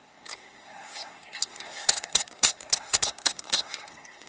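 Metal engine parts and hand tools clinking and knocking as an EZGO golf cart engine's top end is taken apart by hand, with a quick run of sharp clicks about two seconds in.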